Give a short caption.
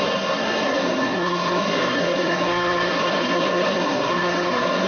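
Conveyor drum sander running.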